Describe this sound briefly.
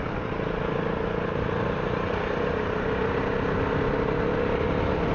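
KTM Duke 390's single-cylinder engine running under way at speed, over a steady rush of wind and road noise.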